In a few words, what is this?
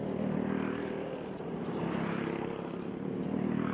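go-kart engine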